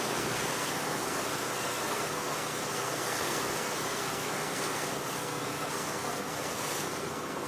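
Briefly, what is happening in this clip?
A boat's engine running at a steady pitch, with wind and water rushing past.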